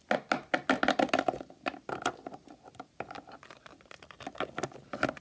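Quick, irregular clicks and taps of hard plastic toy animal figures being hopped and moved across a hard floor, loud and dense in the first couple of seconds, then fainter, with a few louder taps near the end.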